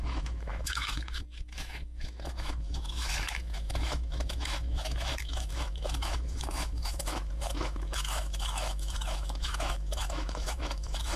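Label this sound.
ice chewing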